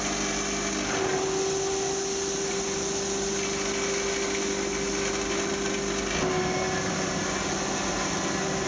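Electric foam shredder running steadily with a constant machine hum and whine while foam scraps are fed into its hopper. The tone shifts slightly about a second in and again about six seconds in.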